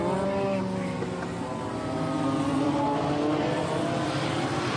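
A pack of Legends race cars running flat out around a paved oval, their small Yamaha four-cylinder motorcycle engines revving at high pitch, several engine notes overlapping and rising and falling as the cars go through the turn. The sound grows louder a few seconds in as the cars come closer.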